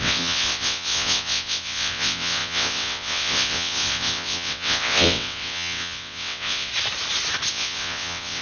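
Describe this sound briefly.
Paper towel rubbing over a wooden knife handle, wiping off excess mineral oil.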